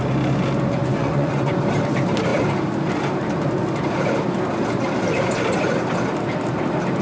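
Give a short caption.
SOR NB 12 City city bus driving, its engine running steadily, heard from inside the driver's cab with scattered clicks and rattles from the cabin.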